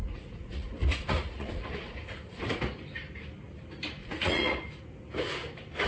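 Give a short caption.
Refrigerator door being opened and a bottle taken out: a series of separate knocks and thumps.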